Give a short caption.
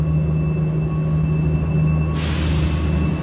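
China Railways HXD3D electric locomotive rolling slowly past on a station platform, with a steady low hum and a faint high whine.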